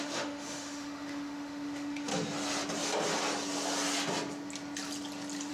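Hot water poured from a plastic ladle into a vat of cheese curds and whey while the curd is stirred, splashing in spells from about two to four and a half seconds in, over a steady low hum. This is the curd being washed with hot water to raise its temperature.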